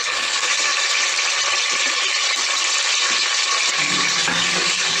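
Sliced onions frying in hot oil and ghee in an aluminium pressure cooker: a steady sizzle.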